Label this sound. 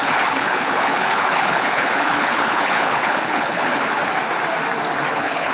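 audience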